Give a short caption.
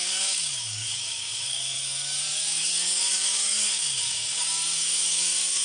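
Kawasaki Z900's inline-four engine revved at a standstill through its stock exhaust. The throttle is blipped so the pitch rises and drops back several times.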